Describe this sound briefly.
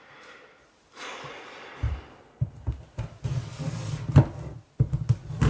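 Handling noise from a cardboard phone box being turned, slid and pressed on a wooden table: irregular scraping, rustling and knocks.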